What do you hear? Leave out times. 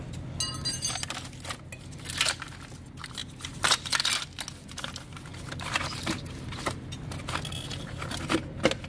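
Plastic engine wiring harness being worked loose by hand: irregular clicks of connectors and clips and crackling rustles of corrugated plastic loom, over a steady low hum.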